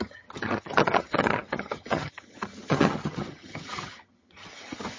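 Camp cooking gear being packed into a hard plastic storage tote, and the tote then lifted and slid onto a pickup's tailgate: a run of clunks, knocks and scraping handling noises that quiet down near the end.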